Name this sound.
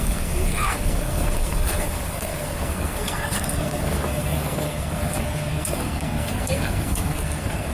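ambience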